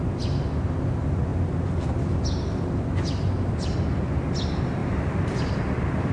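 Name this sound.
bird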